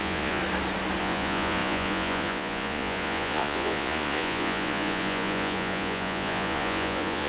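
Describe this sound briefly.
Double-decker bus engine idling with a steady low hum, over street traffic noise.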